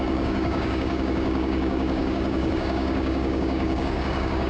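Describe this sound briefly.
Kenworth semi-truck's turbo diesel engine pulling a loaded lowboy at highway speed, heard from outside the cab over wind and tyre noise.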